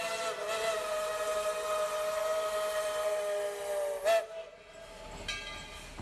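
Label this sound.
train horn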